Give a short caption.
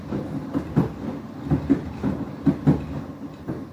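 Beko WTK104121W washing machine drum tumbling a soaked mattress topper in the main wash, water up to the door glass.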